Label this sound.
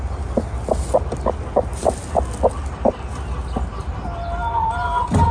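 chicken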